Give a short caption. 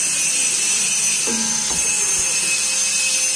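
Vapor blasting cabinet running: a steady, loud hiss of the blast gun spraying air and water-slurry onto a BSA engine cover, with a few knocks.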